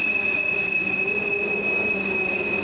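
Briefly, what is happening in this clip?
Freight train of covered hopper cars rolling across a steel trestle bridge: a steady rumble of wheels on rail.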